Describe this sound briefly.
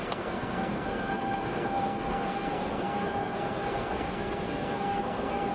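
Airbus A350-900 on its takeoff roll, heard inside the cabin.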